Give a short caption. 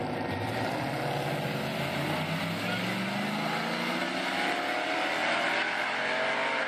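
Pickup truck's engine at full throttle, launching down a drag strip.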